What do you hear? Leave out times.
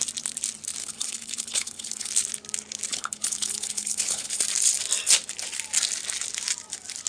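Cellophane wrapper of a lollipop crinkling as it is twisted and pulled off, with two short vocal sounds.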